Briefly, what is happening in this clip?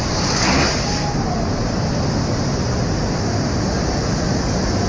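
Loud steady rumble of a C-17 cargo aircraft in flight, heard inside its cargo hold: engine drone and rushing air.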